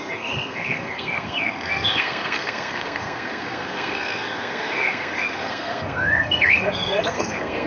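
Small birds chirping in the trees, many short quick calls and pitch glides over a steady outdoor hiss, with a louder flurry of calls about six and a half seconds in.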